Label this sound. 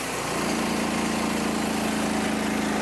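sawmill engine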